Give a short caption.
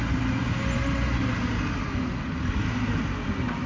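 Diesel engine of a Claas Scorpion 741 telehandler running steadily as it works.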